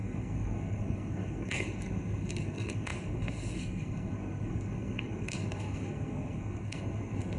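Heat transfer vinyl film being peeled by hand off its backing, giving a few sharp ticks and crackles, the loudest about one and a half seconds in, over a faint low hum.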